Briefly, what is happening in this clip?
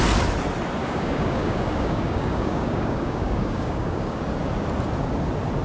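Ocean surf washing and breaking around a wader's legs.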